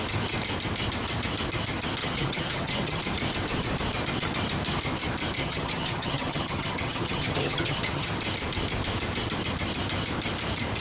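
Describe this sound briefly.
Insects chirping in a fast, even pulsing rhythm over a steady high hum.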